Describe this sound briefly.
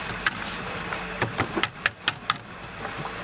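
Wire whisk knocking and scraping against a plastic bowl of batter.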